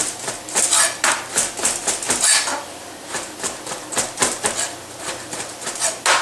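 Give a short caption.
Large kitchen knife slicing green olives on a plastic cutting board: a run of quick, irregular taps of the blade on the board, with a few louder knocks.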